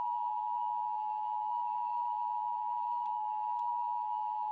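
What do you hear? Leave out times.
Emergency Alert System SAME header.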